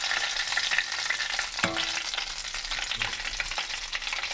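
Breaded chicken deep-frying in hot oil, a steady dense crackling sizzle full of tiny pops.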